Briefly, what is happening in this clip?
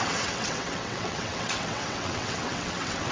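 Steady rushing outdoor noise with a few sharp clicks.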